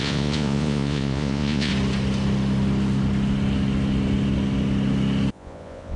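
A motor or engine running steadily with a low, even hum, under a hissing noise. It cuts off suddenly about five and a half seconds in, leaving faint outdoor noise.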